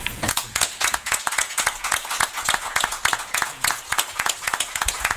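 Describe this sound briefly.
Applause from a small group.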